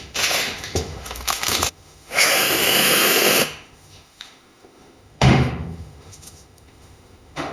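Aerosol whipped-cream can hissing steadily for about a second as it sprays cream, after some clicking and rustling of handling. A single sharp knock follows about five seconds in.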